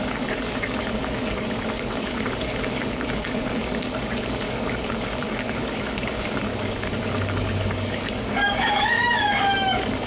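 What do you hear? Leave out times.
Coconut milk with taro leaves simmering in a pan, bubbling steadily.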